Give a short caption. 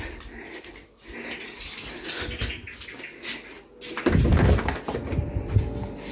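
Knocks and thumps of footsteps and a door being handled while walking through a doorway into a small room.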